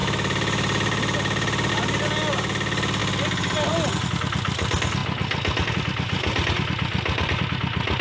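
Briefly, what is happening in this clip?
Portable engine-driven water pump running after priming, with water gushing from its outlet; the pump is delivering water.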